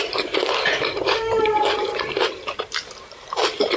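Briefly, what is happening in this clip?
Close-miked metal fork and spoon clinking and scraping against a plate as rice is scooped up.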